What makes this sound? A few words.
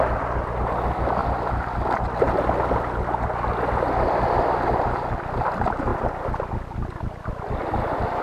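waves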